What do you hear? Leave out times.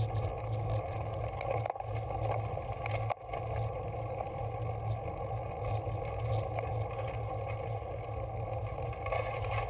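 Steady wind and road rumble on a bicycle-mounted camera while a road bike climbs a gravel and rock road.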